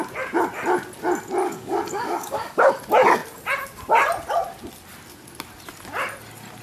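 Dogs barking and yapping in rough play, quick barks several a second for the first four seconds or so, then a single bark about six seconds in.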